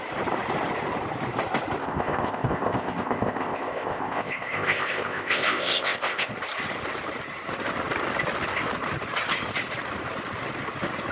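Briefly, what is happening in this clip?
Express passenger train running, heard from an open coach door: a steady rumble and rattle with the clatter of wheels over rail joints.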